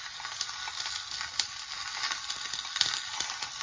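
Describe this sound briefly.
Skin-on salmon fillets frying skin-down in olive oil in a hot cast iron skillet: a steady crackling sizzle, with a few soft knocks along the way.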